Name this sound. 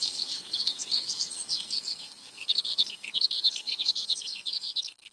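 birds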